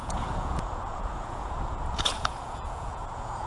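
A spinning rod being cast and reeled, heard over steady wind and river-water noise: a brief swish and a few light clicks about two seconds in.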